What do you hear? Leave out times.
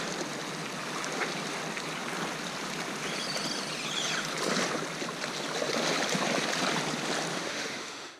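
Loch water washing against the shore: a steady rushing hiss with faint, irregular small clicks through it.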